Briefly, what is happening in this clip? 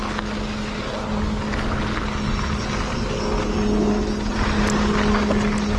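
Mountain bike riding over a dirt trail, heard from the handlebars: a steady rumble of tyres and wind on the microphone, with scattered knocks and rattles over rough ground.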